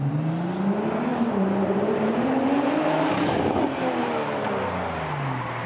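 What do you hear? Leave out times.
BMW M340i's 3.0-litre turbocharged straight-six, exhaust straight-piped with the muffler deleted, accelerating past.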